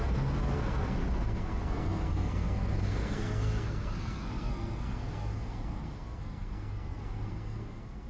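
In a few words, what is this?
heavy vehicle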